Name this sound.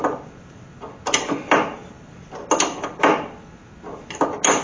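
ratchet wrench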